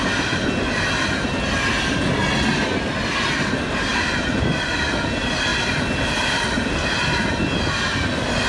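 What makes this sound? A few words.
freight train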